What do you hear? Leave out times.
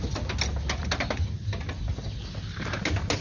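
Puppy chewing and pawing at a rubber sandal and jeans: a scattered run of small sharp clicks and scuffs, over a steady low hum.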